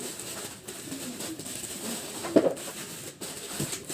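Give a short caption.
Plastic snack packets and gift bags rustling and crinkling as they are handled and packed.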